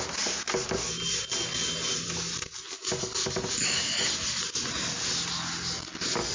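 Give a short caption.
A whiteboard duster wiping marker writing off a whiteboard in repeated rubbing strokes.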